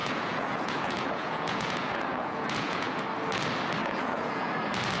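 Fireworks salute: many shells bursting in quick succession, a continuous run of booms with sharp cracks and crackling on top, without a pause.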